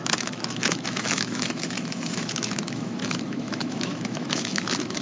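Dense, irregular crackling and rustling handling noise over a steady bed of store background noise, with frequent sharp clicks.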